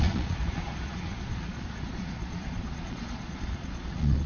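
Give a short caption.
LHB passenger coaches of a Rajdhani Express rushing through a station at high speed, a loud steady roar of wheels on rail and moving air.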